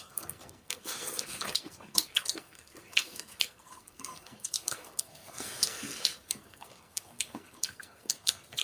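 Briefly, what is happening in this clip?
A man chewing chicken with his mouth close to the microphone: wet smacking with many irregular sharp clicks of lips and tongue.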